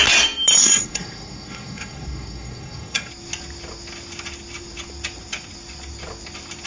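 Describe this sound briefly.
Steel bolt, nut and hand tools clinking and knocking against the motorcycle's rear shock mount and frame as the shock absorber's bolts are fitted.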